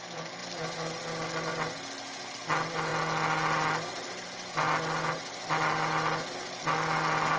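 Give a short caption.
Sherline benchtop mill's spindle motor running steadily, with a small end mill turning.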